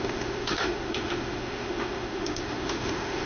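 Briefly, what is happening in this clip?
Typing on a computer keyboard.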